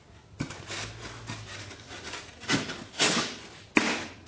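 Blocks of extruded polystyrene foam being shoved into a plywood frame: foam scraping against foam and wood, with a few sharp knocks, a longer scrape about three seconds in, and the sharpest knocks near the end.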